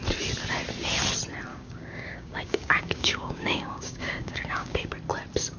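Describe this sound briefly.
Latex-gloved hands rubbing, squeezing and tapping close to a microphone, making soft crinkles and sharp little clicks.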